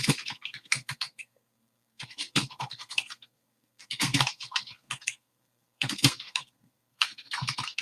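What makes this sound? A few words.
keyboard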